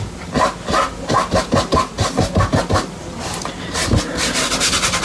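Fingers rubbing and scratching wet acrylic paint across a canvas: faint, irregular scratchy strokes, then a quick run of rapid scratches near the end.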